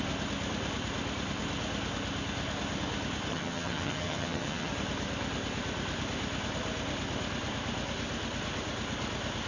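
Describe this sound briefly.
Engine-driven mobile rice mill running steadily while milling paddy, a constant even engine-and-machinery hum with a fine regular pulse.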